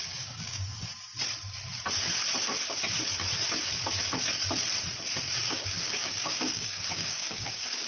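Chopped tomato sizzling in hot mustard oil with onion in a brass kadhai, while a wooden spatula stirs and scrapes through it in many short strokes. The sizzle starts as the tomato goes in and grows louder about one and a half seconds in.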